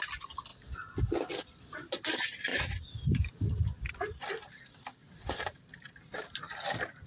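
Handling noises around a shallow metal water dish on gravelly ground: irregular clinks and knocks with a few dull thumps, as the dish is readied to be filled with water.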